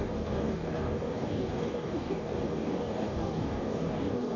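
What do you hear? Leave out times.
Cabin noise of a JNR KiHa 37 diesel railcar running along the line: a steady rumble of wheels on the rails with the diesel engine, and a steady hum through it.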